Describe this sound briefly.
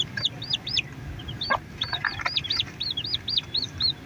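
Newly hatched native chicks peeping in quick runs of short high chirps.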